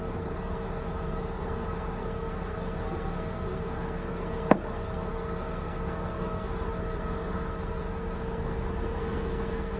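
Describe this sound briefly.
Mobile crane's diesel engine running while the crane lowers a wooden mast.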